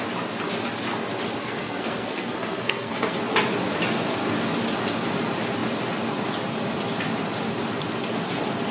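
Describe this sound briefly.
Tap water running steadily onto a plastic cutting board while a fish is rinsed and scraped with a knife under the stream, with a few short knocks and scrapes.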